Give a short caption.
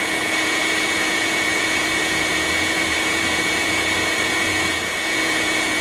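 Bee vacuum running steadily with its hose nozzle held against a honey bee comb, sucking the bees off.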